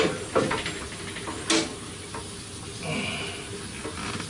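Scattered metallic clicks and knocks as a front CV axle is worked into the transmission, with one sharp click about two seconds in.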